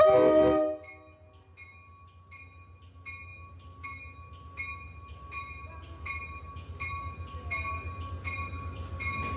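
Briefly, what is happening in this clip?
Amtrak Valley Flyer train passing along the platform.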